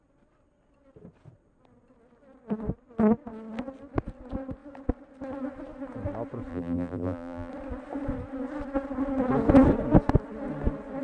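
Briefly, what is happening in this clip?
Honeybees buzzing around an opened hive, a steady hum with a few knocks as brood frames are put back into the wooden hive box.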